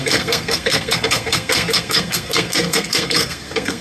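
Eggs being beaten in a white ceramic bowl with a metal utensil, which clicks against the bowl in a fast, even rhythm of about five strokes a second. The beating stops near the end.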